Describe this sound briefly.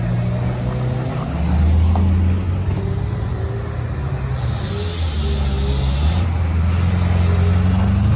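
BMW cars driving past one after another, engines revving up with a rising note several times over a steady engine drone.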